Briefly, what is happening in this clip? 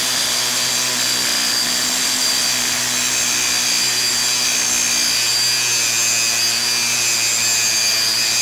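Small electric angle grinder running steadily with its abrasive disc against cast iron, grinding out a crack in a steam chest casting down to sound metal for brazing.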